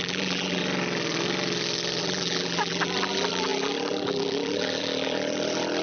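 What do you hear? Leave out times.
Lifted Jeep's engine revving hard as it churns through a mud pit on spinning mud tires, under a heavy noise of churning tires and mud.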